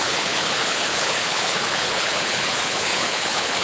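Powerful torrent of water gushing from a dam outflow and cascading down a rocky slope: a steady, unbroken rush.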